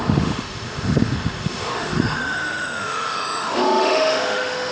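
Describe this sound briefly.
Brushless electric motor and 10x5 propeller of a small foam-board RC plane in flight, its whine wavering in pitch.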